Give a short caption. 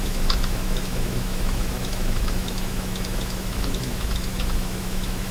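Irregular, scattered clicks of a computer mouse and keyboard as objects are selected and deleted, over a steady low electrical hum.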